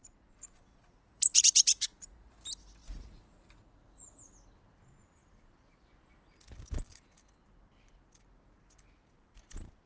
Soundscapes > Nature
Eurasian Blue Tit Call and Wing Sounds
Eurasian blue tit (Cyanistes caeruleus) calls and flies around the microphone. The call can be heard first and then the wings of the bird. Recorded with an unattended setup: Zoom H1essential and clippy mic.